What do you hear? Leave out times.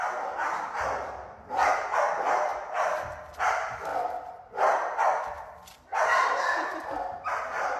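Several dogs barking continuously in shelter kennels, the barks overlapping.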